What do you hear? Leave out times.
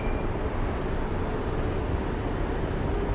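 Car driving through city traffic.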